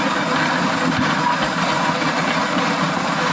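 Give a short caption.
Xiaomi electric coffee grinder's motor running steadily while it grinds coffee beans.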